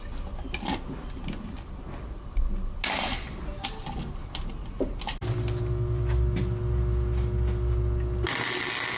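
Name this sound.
power tools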